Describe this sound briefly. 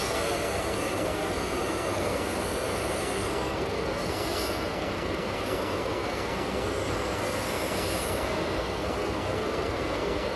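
Liebherr R 944 crawler excavator at work: its diesel engine runs under load with a steady hydraulic whine that rises and falls as it digs soil and swings to load a dump truck. Short high metallic squeaks come now and then from the moving boom and bucket.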